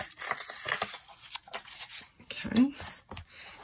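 Bone folder rubbed along the score lines of a sheet of designer paper to crease them: short, irregular scraping strokes with light paper rustling.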